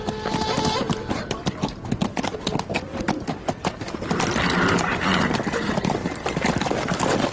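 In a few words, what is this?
horse hooves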